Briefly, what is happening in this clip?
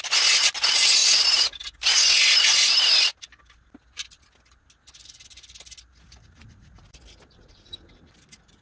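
Cordless drill running in two short bursts, drilling out head-stud holes in a cast-iron LS engine block through a drill-guide fixture. Fainter scraping and ticking follow.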